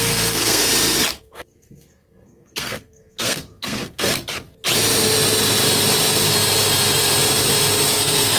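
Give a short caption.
Cordless drill boring into a wooden block.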